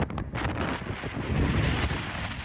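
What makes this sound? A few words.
wind noise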